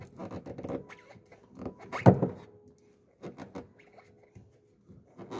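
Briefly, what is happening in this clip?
Hands and a thin metal tool working the rubber wiring boot at a Volkswagen Passat B5 tailgate: irregular scraping, rubbing and clicking of rubber, plastic and metal.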